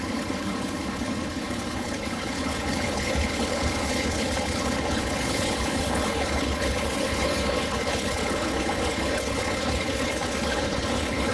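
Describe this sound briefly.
A freight train rolling past.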